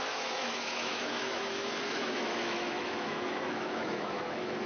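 Two classic muscle cars, a Mercury and an Oldsmobile, racing down a drag strip at full throttle, their engines revving up through the gears. The sound grows duller after about three seconds as the cars pull away down the track.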